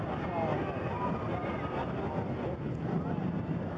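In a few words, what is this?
roller coaster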